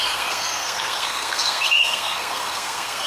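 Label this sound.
bird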